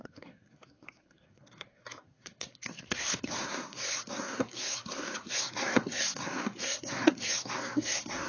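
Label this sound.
bicycle pump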